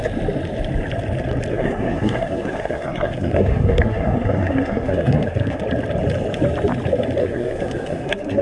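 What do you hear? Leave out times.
Underwater sound from a scuba diver's camera.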